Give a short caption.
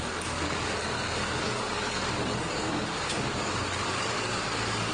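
Cummins 5.9 diesel engine of a 1992 Blue Bird school bus running as the bus is driven, heard from the cab.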